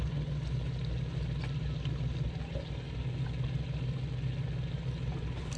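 Small tiller-steered outboard motor running steadily at low trolling speed, a steady low hum. Near the end a short burst of rasping hiss rises over it.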